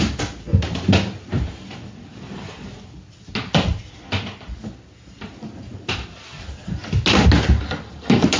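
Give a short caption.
Plastic floor-hockey sticks clacking against each other and slapping the hardwood floor and puck, in irregular knocks and thuds.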